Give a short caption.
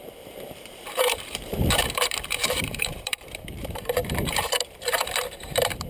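Pine branches scraping and snapping against the camera and clothing as someone pushes through dense pine scrub.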